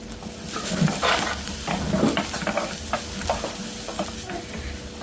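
Chopped shallots and garlic sizzling in a little oil in a nonstick frying pan. From about a second in, a wooden spatula stirs them with irregular scrapes and taps against the pan.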